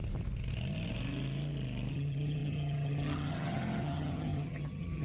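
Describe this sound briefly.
Engine of a tube-frame off-road buggy revving up and down as it climbs through mud and rock obstacles.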